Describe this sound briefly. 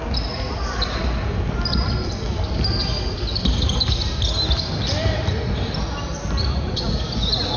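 Basketball game on a hardwood court in a large, echoing sports hall: a ball bouncing and many short, high-pitched sneaker squeaks as players move, over steady hall rumble.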